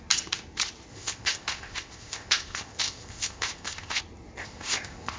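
A deck of tarot cards being shuffled by hand: a quick, irregular run of card clicks and snaps that thins out over the last couple of seconds.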